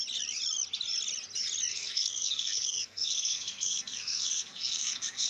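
Budgerigars chattering: a dense run of quick, high chirps in bouts, with brief breaks about one and a half, three, and four and a half seconds in.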